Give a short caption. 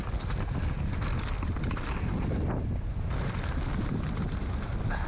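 Wind buffeting a helmet-mounted GoPro's microphone during a fast mountain-bike descent, a constant low rumble, with the tyres running over a leaf-covered dirt trail and the bike rattling and knocking over bumps.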